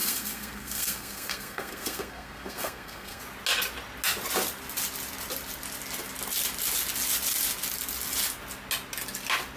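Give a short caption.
Handling noises from unboxing a cordless stick vacuum: cardboard packaging and plastic wrapping rustling, with many short knocks and clicks as plastic vacuum parts are set down on a tabletop. A faint steady hum runs underneath.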